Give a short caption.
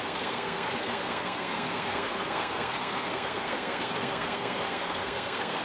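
Steady rush of water pouring from a wooden flume onto a waterwheel, an even splashing noise with no breaks.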